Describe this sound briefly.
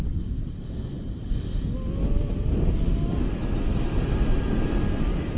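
Wind buffeting the camera's microphone in flight on a tandem paraglider: a steady, low rumbling rush.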